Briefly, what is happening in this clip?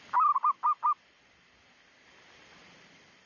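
Zebra dove (perkutut) cooing: five loud phrases of quick staccato notes, the first a long run of about ten.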